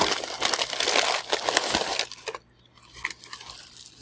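Crumpled tissue paper crinkling and rustling as it is handled and pulled aside, stopping a little after two seconds in, followed by a few faint ticks.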